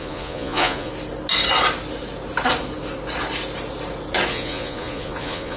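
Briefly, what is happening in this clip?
A spoon stirring simmering taco meat in a pan: irregular sharp clinks and scrapes against the pan over a steady low sizzle.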